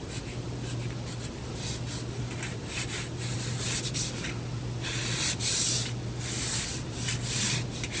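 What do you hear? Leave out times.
Pencil drawing on paper: a run of faint, short scratchy strokes as long lines are sketched.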